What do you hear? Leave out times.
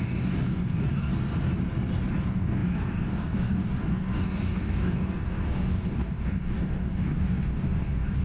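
Freight cars rolling past on steel rails: a steady rumble of wheels and car bodies.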